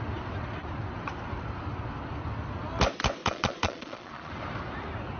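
A rapid volley of about six handgun shots fired by police officers in under a second, about three seconds in, over a steady noisy outdoor background.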